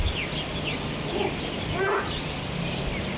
Chemin des Ronferons, Merville-Franceville-Plage, France - Frogs
Frogs during the Covid-19 pandemic, Zoom H3VR, Binaural
France métropolitaine, France, 23 April 2020